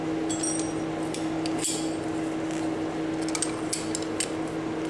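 Hand tools clinking against metal parts: a few short ringing metal chinks about half a second in and near two seconds, then scattered lighter clicks, over a steady low hum.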